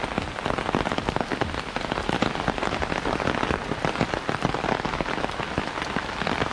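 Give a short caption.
Heavy rain falling, with a dense run of separate drops hitting close by.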